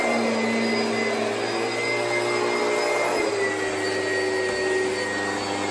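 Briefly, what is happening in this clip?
Oreck XL upright vacuum cleaner running steadily, its motor whine shifting slightly in pitch now and then as the head is worked over carpeted stairs and floor.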